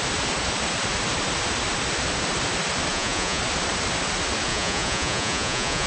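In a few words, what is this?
static hiss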